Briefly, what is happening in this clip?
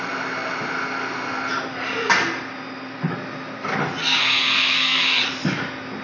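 2008 Haas VF-2B vertical machining center running under power: a steady hum with several held tones, as the table traverses on its axes.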